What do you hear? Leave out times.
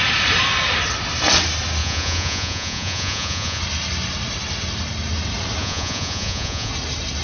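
1980s Link Triad 'Happy Lamp' firework fountain spraying sparks with a steady hiss.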